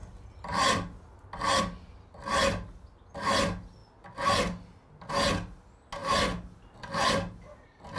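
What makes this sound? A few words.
file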